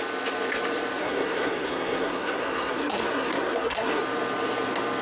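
A few keystrokes on a computer keyboard, typing the user name 'root' at a login prompt: one click early, then a quick run of three or four clicks a little past the middle and two more near the end. Under them runs the steady hum of the running computer, with a few faint steady tones.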